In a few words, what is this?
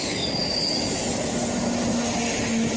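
train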